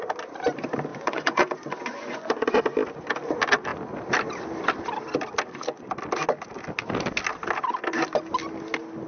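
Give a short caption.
Busy hand work on a van's stripped interior: repeated clicks, knocks and rattles of trim panels and tools, with short squeaks among them.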